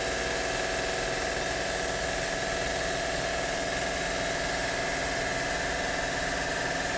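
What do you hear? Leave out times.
A Park Voyager CNC bridge saw ripping a stone slab, its blade cutting steadily as the head feeds along the cut. The sound is a steady whine over a broad hiss.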